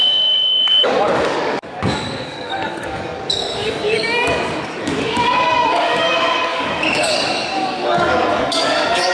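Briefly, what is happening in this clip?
Basketball being dribbled on a hardwood gym floor amid echoing voices of players and spectators in a large hall.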